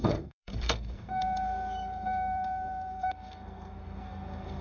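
Car engine running with a steady low rumble. About a second in there is a sharp thump, followed by a steady high-pitched tone held for about two seconds.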